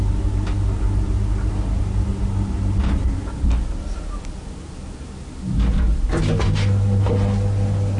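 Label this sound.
elevator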